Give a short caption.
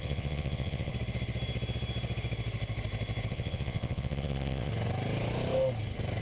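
Kawasaki ER-6n's parallel-twin engine running at low revs as the motorcycle rolls at walking pace, the revs rising and falling a little now and then.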